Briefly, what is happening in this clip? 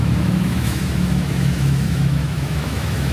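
City road traffic on a wet street: engines of nearby vehicles running close by and changing pitch as they pull away, over a steady hiss of rain and wet road.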